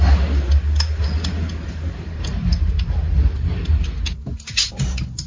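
Screwdriver working Torx screws out of a rear wiper motor's metal gearbox cover: scattered small metallic clicks and ticks over a steady low rumble.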